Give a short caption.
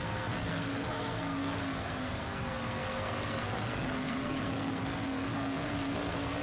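Small-block V8 of an early-1970s Ford pickup at full throttle, dragging a weight-transfer pulling sled.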